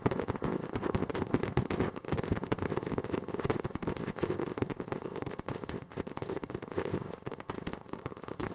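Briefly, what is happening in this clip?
Fireworks finale: aerial shells launching and bursting in rapid succession, the bangs overlapping into a dense, unbroken barrage.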